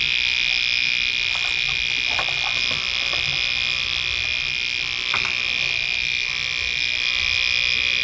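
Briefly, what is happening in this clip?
Homemade reversing buzzer made from an ordinary relay, capacitor and small speaker on 12 V, sounding a continuous high, steady buzz. A couple of brief clicks come late on.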